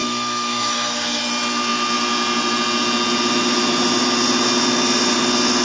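Haier window air conditioner starting up on low fan speed and running with a steady hum, growing louder over the first few seconds as it comes up to speed. It is running on 24 V battery power through a converted UPS inverter.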